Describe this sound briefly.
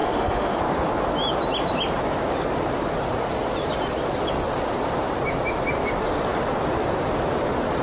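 Wind rustling steadily through a green barley field, with bird chirps coming in short quick runs of three or four and a faint steady high tone behind them.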